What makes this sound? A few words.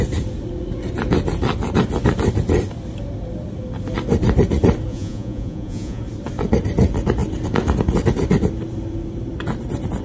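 pencil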